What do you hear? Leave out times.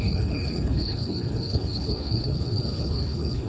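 Rural morning ambience: a steady pulsing insect trill.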